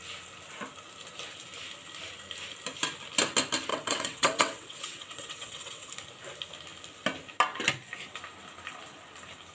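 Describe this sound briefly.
Onion-and-spice masala frying in oil in a metal pot with a steady sizzle.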